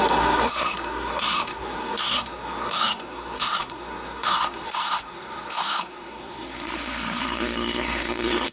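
Oregon electric bench chain grinder running with a steady motor hum while its wheel grinds the rounded-off cutters of a saw chain in about eight short grinding bursts. Near the end comes a longer grind that builds until the sound stops abruptly.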